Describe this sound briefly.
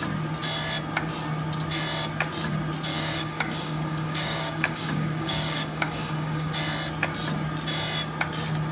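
Jones & Shipman 1400 surface grinder grinding an A36 steel block under flood coolant.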